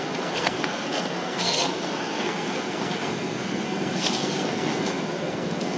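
Steady rushing outdoor background noise, with two short rustles of dry leaves about two and four seconds in.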